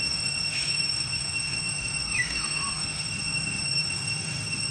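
Steady high-pitched drone over a low rumble, with a faint falling squeak about two and a half seconds in.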